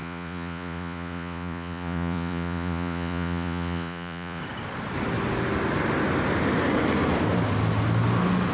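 City road traffic going by: a steady rush of passing cars, growing louder in the second half as a vehicle comes closer, its engine hum rising near the end.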